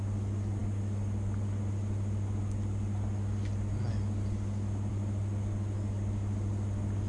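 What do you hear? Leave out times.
A steady low hum that never changes in pitch or level.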